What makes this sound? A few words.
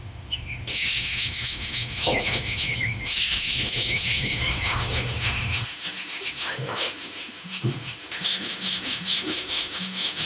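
sandpaper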